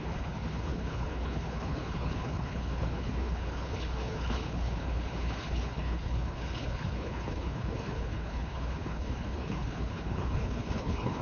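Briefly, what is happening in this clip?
Class 52 'Western' diesel-hydraulic locomotive's twin Maybach engines working a train, heard from the coach behind, over wheels running on the track.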